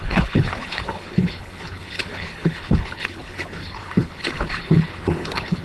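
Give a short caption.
Choppy water slapping and splashing against a kayak hull and a camera held just above the waterline, in many irregular sharp splashes, over a faint steady hum.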